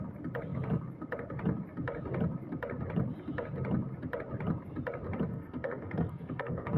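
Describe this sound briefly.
Automatic wire-forming machine running, bending steel wire into small teardrop-shaped hooks, with a fast, even mechanical clatter that does not let up.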